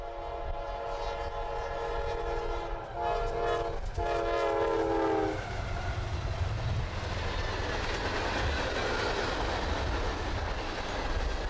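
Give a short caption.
Freight locomotive's air horn sounding a steady chord as it approaches the grade crossing.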